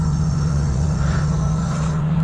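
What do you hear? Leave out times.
A steady low electrical hum runs throughout.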